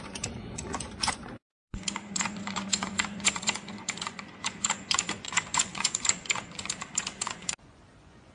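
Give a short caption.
EGA TYPE CMK1 mechanical keyboard being typed on: rapid keystroke clacks.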